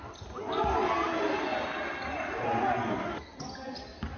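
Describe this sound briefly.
Live gym sound from a basketball game: a ball dribbling on the hardwood floor while players and spectators call out, the voices echoing in the hall.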